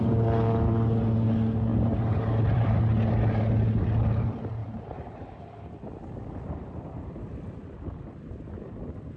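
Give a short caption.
De Havilland DHC-2 Beaver floatplane's Pratt & Whitney nine-cylinder radial engine and propeller at full takeoff power, a loud steady roar with a strong pitched drone.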